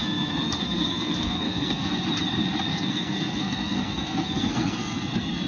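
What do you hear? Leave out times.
Children's battery-powered ride-on toy car driving over pavers: a steady rolling rumble from its plastic wheels with a thin, steady high whine from its electric drive motor.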